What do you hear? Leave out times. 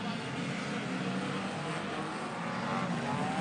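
Several banger racing cars' engines running and revving together, their pitch rising and falling.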